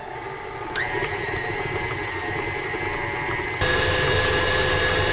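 Electric tilt-head stand mixer switched on with a click about half a second in, its motor whining up to speed and running steadily as the flat beater creams softened butter and peanut butter in the steel bowl. It is louder near the end.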